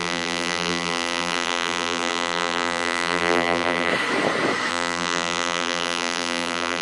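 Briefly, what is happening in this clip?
Steady jet airliner noise on the ramp.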